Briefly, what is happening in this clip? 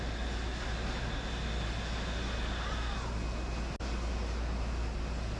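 Shonan Monorail car running on its suspended, rubber-tyred track, heard from inside the cab.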